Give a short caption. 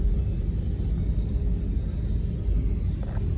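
Airbus airliner cabin noise heard from a window seat as the jet rolls along the ground: a steady low rumble with an even engine hum.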